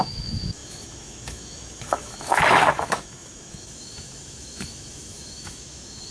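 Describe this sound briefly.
Insects calling in a steady, high, thin tone.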